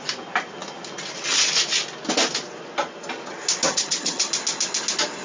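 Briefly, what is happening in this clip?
Foil butter wrapper crinkling and a knife cutting butter.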